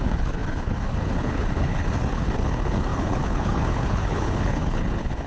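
2020 Yamaha R6 inline-four sport bike accelerating hard to overtake a car. Heavy wind rush on the helmet microphone largely covers the engine note.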